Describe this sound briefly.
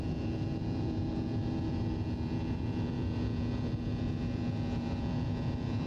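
Boeing 737 jet engines at takeoff thrust, heard inside the cabin over the wing: a loud steady rush of noise with a few held droning tones as the airliner leaves the runway and climbs.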